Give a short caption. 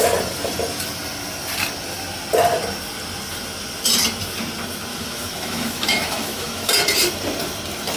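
Scattered light knocks and clinks of a paintbrush and a plastic paint pot against a steel door frame while it is being painted.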